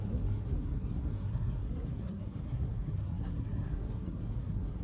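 Steady low rumble of road and engine noise inside a car's cabin while driving at motorway speed.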